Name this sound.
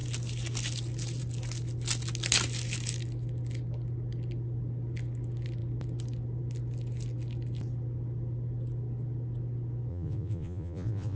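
candy wrapper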